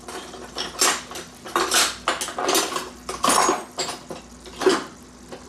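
Metal kitchen utensils and dishes clinking and knocking, about half a dozen separate strikes spread over a few seconds, typical of handling a strainer, spoon and bowls while straining hot jaggery syrup.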